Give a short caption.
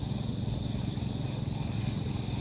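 Engine running steadily with a low, even hum.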